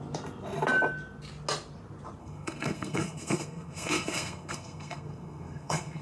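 A handful of light clicks and knocks from kitchen utensils and containers handled while seasoning, one with a brief ringing clink about half a second in, over a steady low hum.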